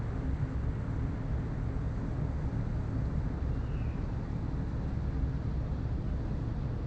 berlin, plänterwald: spreeufer - coal freighter breaking ice
Berlin Plänterwald, cold winter Sunday afternoon. a coal freighter on its way to the nearby heating plant breaks the ice on river spree, then continues the transport.
(Sony PCM D50, DPA4060)